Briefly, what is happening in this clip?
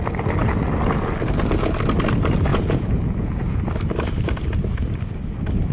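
Electric mountain bike riding over a rough, rocky trail: tyres rolling over stones and the bike rattling with many small knocks. Wind buffets the microphone throughout.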